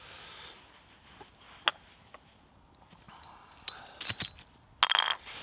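Lid and clamp bar of a cast-aluminium pressure cooker being taken off and handled: a few sharp metallic clinks and knocks, then a louder, longer clatter about five seconds in.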